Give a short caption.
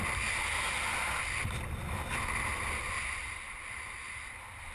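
Loud, steady wind rush on the microphone during skydiving freefall.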